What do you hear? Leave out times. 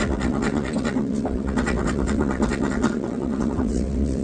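A coin scratching the coating off a scratch-off lottery ticket: faint, quick rasping strokes in runs.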